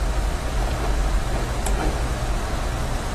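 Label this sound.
computer mouse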